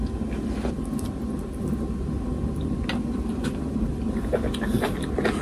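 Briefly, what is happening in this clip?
Close-up eating sounds: chewing, with scattered light clicks of chopsticks against a ceramic plate, over a faint low hum.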